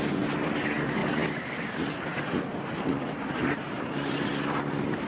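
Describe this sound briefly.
Kawasaki Z750 motorcycle running at riding speed, a steady engine hum under heavy wind rush on the phone's microphone.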